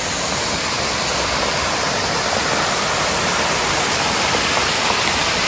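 Steady rush of flowing water from a stream and waterfall, growing slightly louder.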